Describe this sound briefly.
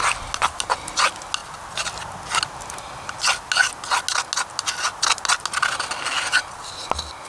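A metal knife and spoon spreading lobster mayonnaise over crisp toasted bread, with many short, irregular scrapes and crunchy clicks.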